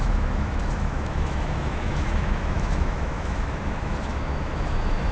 Montreal: Autoroute 40 Spaghetti Junction - Autoroute 40 Spaghetti Junction
equipment used: M-Audio Microtrack Stereo Cardoid Mic
I walked around the overpass, taking note of the traffic, the drops of water from overhead, and the majestic pigeons.
QC, Canada